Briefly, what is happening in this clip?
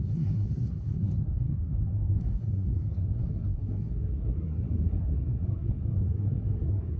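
Car driving through city streets: steady low rumble of tyres and engine heard from inside the cabin.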